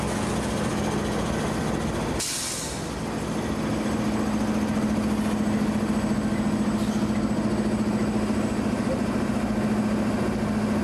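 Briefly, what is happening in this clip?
Norfolk Southern GE C40-9W and C40-9 diesel-electric locomotives, with their 16-cylinder engines, running slowly past close by with a steady low engine drone. Spells of loud hiss start and stop abruptly several times over it.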